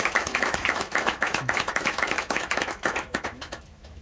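A small group of people applauding, with many hands clapping unevenly; the clapping thins out and dies away near the end.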